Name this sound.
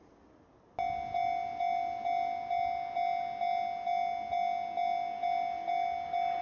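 level crossing and train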